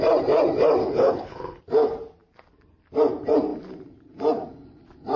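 Large guard dog barking: a quick run of about five barks, then single barks roughly once a second.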